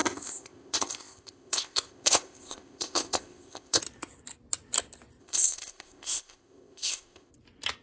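Metal carburetor parts clicking and clinking as they are handled and fitted together, a run of short irregular clicks with a couple of longer scraping rasps past the middle.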